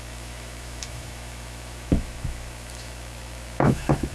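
Craps dice being thrown: a single knock about two seconds in, then a sharp clatter of two or three quick knocks near the end as the dice land on the felt and bounce off the table's back wall.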